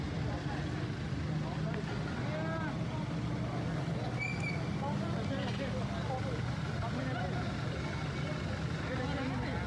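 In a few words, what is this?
vehicle engine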